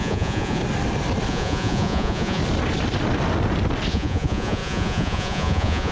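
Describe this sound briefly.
Go-kart running at speed, its engine note rising and falling through the corners, mixed with heavy wind buffeting on the onboard microphone.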